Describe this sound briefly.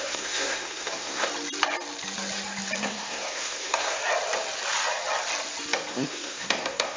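Carrots and pasta sizzling in vegetable oil in a frying pan as they are stirred and tossed.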